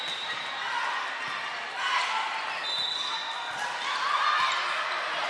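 Indoor volleyball rally: the ball is struck a few times, with players and spectators calling and shouting in a large echoing gym, the voices swelling about two seconds in and again near the end.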